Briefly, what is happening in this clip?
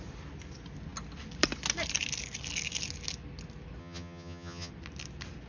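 A kitten batting a candy wrapper and a sheet of paper around on a tile floor: scattered crinkles, rustles and light clicks.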